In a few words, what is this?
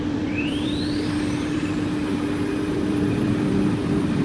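CNC router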